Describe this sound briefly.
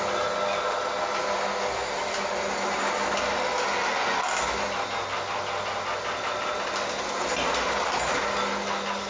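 Electric hand mixer running steadily, its beaters working a thick dough in a stainless steel bowl. A handful of sharp knocks of the beaters against the metal bowl cut through the hum.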